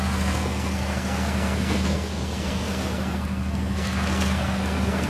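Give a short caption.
Fishing boat's diesel engine running with a steady low drone, over a wash of wind and water noise.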